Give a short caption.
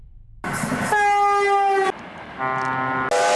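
Train whistle blowing two loud chord-like blasts: a first blast, a short gap.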